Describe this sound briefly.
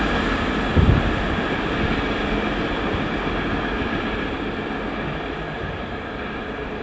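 Container freight train's wagons rolling past close by.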